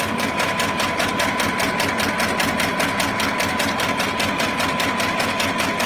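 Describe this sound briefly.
LSD-400B automatic high-speed paper bag making machine running at production speed, a fast, even mechanical clatter from its cutting and bottom-folding stations, with a steady whine.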